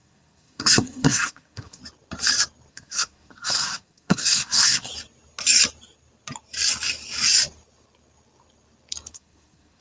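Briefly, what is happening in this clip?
Steel spoon scraping thick clay paste off the inside of a stainless steel bowl, in short irregular rasping strokes.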